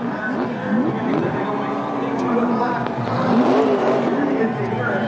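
NASCAR Cup stock car's V8 engine revving up and down over and over during a burnout, the rear tires spinning and smoking on the track.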